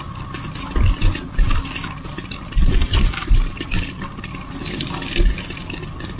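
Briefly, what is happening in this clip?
Street ambience picked up by an action camera, with a steady background hum broken by many irregular low thumps, knocks and rattles.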